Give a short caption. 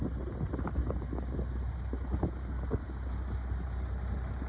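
International 4900 truck's diesel engine idling steadily, with scattered knocks and rustles over it.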